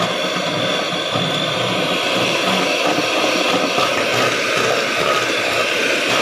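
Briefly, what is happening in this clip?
Electric hand mixer running steadily with a constant motor whine, its beaters whisking instant whipping cream in a stainless-steel bowl.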